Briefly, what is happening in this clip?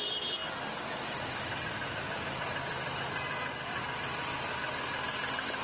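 Busy city street traffic: a steady mix of engines and road noise from cars and taxis, with a few tonal sounds such as horns over it.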